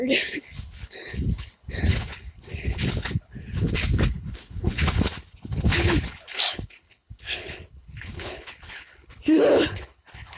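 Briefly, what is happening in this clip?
Rustling and knocking on the microphone, with short bursts of muffled voices.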